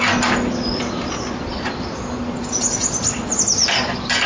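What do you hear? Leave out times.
Metal spanner clinking on the nuts of an awning's wall bracket as they are tightened, in about four short bursts of clicks, over a steady low hum.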